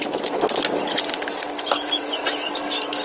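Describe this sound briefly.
Hands working foam pieces with a utility knife on a plastic cutting mat: scattered rustling, scraping and small clicks.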